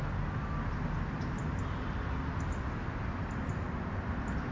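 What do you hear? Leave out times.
Outdoor ambience.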